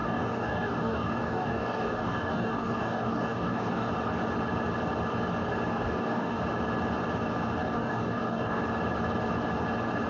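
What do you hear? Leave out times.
A steady machine hum with several constant tones, unchanging and without breaks.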